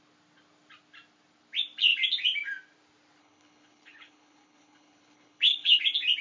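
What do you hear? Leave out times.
Red-whiskered bulbul singing.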